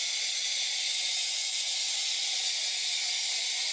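Steady high hiss of helium gas rushing through a fill hose into the neck of a high-altitude weather balloon being inflated.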